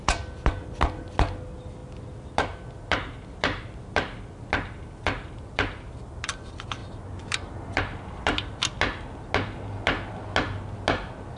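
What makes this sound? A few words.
hammer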